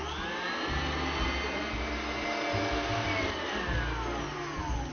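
KitchenAid Artisan stand mixer beating butter and sugar at high speed with its wire whisk. The motor whine starts suddenly and rises in pitch as it spins up, runs steadily, then falls in pitch as the mixer slows near the end.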